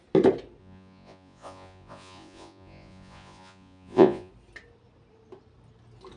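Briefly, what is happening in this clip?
Metal spoon mixing flour-and-water paste in a plastic bowl.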